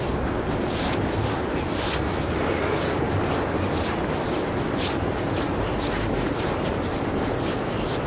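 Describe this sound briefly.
Walking noise from a hand-held phone.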